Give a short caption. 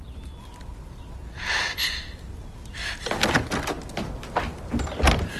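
Knocks and thuds of a wooden door being opened and shut.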